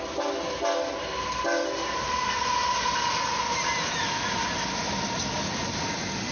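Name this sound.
freight train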